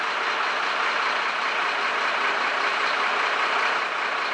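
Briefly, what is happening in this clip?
Heavy work truck with a loading crane.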